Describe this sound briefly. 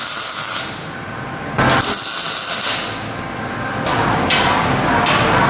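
Arc welding tacks on a steel tube frame.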